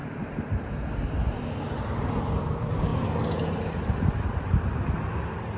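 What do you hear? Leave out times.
Passing road traffic.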